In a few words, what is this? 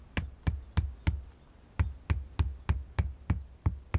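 hammering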